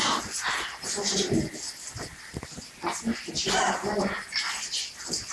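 Indistinct murmuring voices and soft shuffling from a room full of children, fairly quiet, with a louder voice-like sound right at the start.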